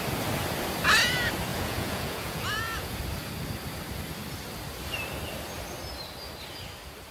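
Harsh parrot squawks. Two loud ones come about a second apart, then they get fainter and sparser over a steady rushing outdoor background that fades away near the end.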